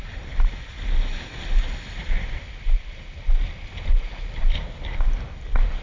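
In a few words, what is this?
footsteps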